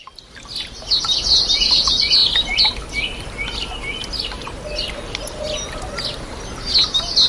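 Wings flapping as a flock of white doves takes off, starting about half a second in, with many short, high chirps of birds throughout.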